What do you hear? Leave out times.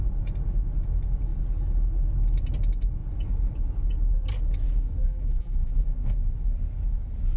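Steady low road rumble of a car driving at speed, heard from inside the cabin.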